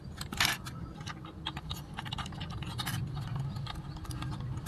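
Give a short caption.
Small plastic clicks and ratcheting from a toy RC bulldozer's drive sprocket and gears being turned by hand.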